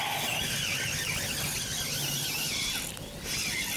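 Spinning reel on a feeder rod giving off a wavering high-pitched squeal as a hooked fish pulls and is played. The sound breaks off briefly about three seconds in, then resumes.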